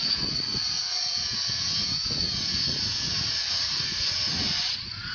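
Power tool cutting a siding panel: a loud, steady high-pitched screech over a whining motor whose pitch wavers under load. It cuts off suddenly about four and a half seconds in.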